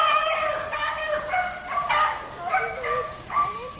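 A pack of beagles baying in full cry on the rabbit's trail, several voices overlapping in long, bending bawls. The calls then come singly and grow fainter toward the end.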